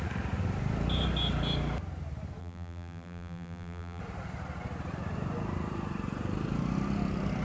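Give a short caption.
The TVS Ntorq scooter's single-cylinder engine and the ride make a steady low rumble as it rolls along a wet road.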